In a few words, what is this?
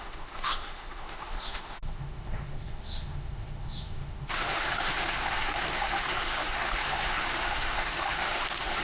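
stream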